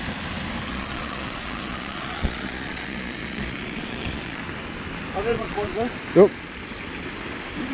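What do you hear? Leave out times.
A small camera drone in flight.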